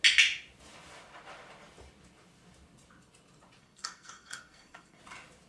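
Two sharp clicks in quick succession about half a second in, then a scatter of fainter clicks and ticks later on.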